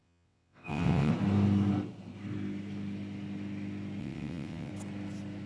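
Daewoo DWD-FT1013 front-loading washing machine, on an unbalanced spin, starting up again after a silent pause: a sudden loud rush of noise for about a second, then a steady machine hum. Two light clicks near the end.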